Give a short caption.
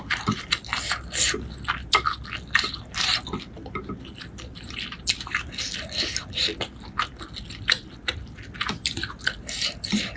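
Close-up eating sounds of pork noodle soup: noodles slurped and chewed, with wet mouth clicks and smacks coming in quick, irregular succession.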